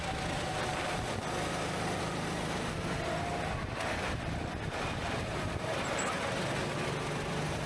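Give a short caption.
Go-kart running on track, its motor note drifting up and down with speed over a loud, steady rumble.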